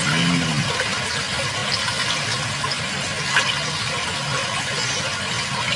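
Water sloshing and splashing as a male lion wades through a shallow channel, with scattered small splashes. A short low pitched sound comes about half a second in.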